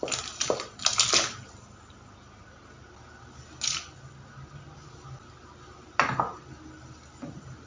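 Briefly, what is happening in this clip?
Dried plums tipped from a plastic tub into an aluminium pot of hot water.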